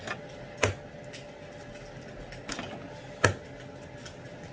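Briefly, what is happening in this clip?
Eggs being cracked one by one against the rim of a plastic mixing bowl.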